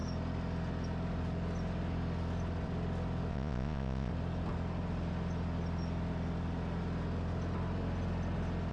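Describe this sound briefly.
John Deere 420 garden tractor's Onan twin-cylinder engine running steadily as the tractor drives along a gravel driveway, heard close up from on board the tractor.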